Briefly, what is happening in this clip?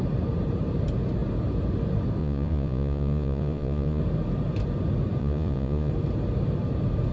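Jet airliner cabin noise heard from a window seat over the wing: the steady rumble of the engines and airflow, with a faint even hum above it.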